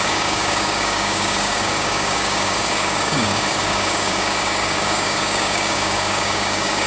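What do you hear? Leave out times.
2008 Honda Civic Hybrid's 1.3-litre four-cylinder engine idling steadily, heard up close under the hood, with a freshly fitted serpentine belt running on its pulleys. It runs evenly with no belt squeal, which the owner takes as a sign that the new belt fits and runs well.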